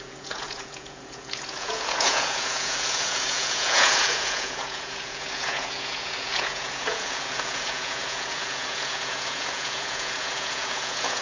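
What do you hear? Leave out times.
Diced chicken and red onion sizzling in a stainless steel sauté pan, stirred and scraped with a wooden spatula.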